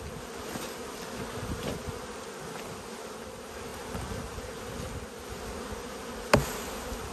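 Honeybees buzzing in a steady hum around a hive opened for inspection. A single sharp knock comes about six and a half seconds in.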